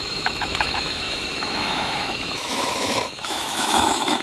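A person slurping instant ramen noodles and broth from a bowl, two long slurps in the second half, with a few light utensil clicks before them.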